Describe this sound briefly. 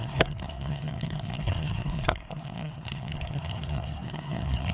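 Wind rumble and road noise on a handlebar-mounted microphone of a moving bicycle.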